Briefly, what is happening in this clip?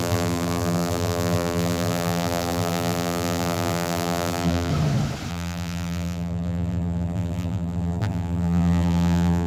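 Off-road 4x4's engine revving up and easing off again and again.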